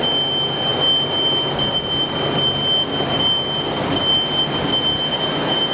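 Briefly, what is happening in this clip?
Manitou telehandler running as it pushes a wide bristle push broom across a concrete warehouse floor, a loud steady machine-and-scraping noise.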